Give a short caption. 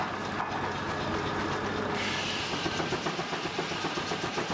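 Banting steam traction engine running, its exhaust chuffing in a steady, quick rhythm.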